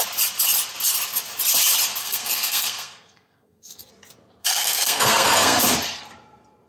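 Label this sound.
aluminium foil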